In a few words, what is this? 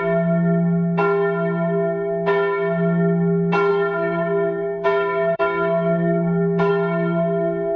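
bell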